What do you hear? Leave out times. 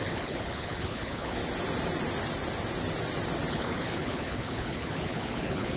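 Heavy rain falling in a steady, even rush.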